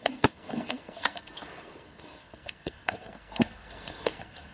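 Irregular light metallic clicks and taps as the wastegate lever of a stock Audi 2.9 TFSI turbocharger is worked up and down and side to side by hand. The clicks come from loose play in the wastegate, which rattles where it should be solid: a sign of a worn wastegate.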